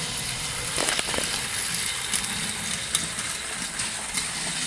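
Battery-powered Thomas & Friends toy trains running on plastic track, a steady motor whir with wheel rattle, and a couple of clicks about a second in.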